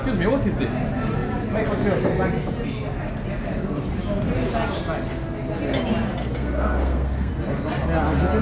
A brief glimpse into the facilities of a nameless bar on 7th Avenue somewhere south of Central Park. Mix pre 3, 2 x beyer Lavaliers.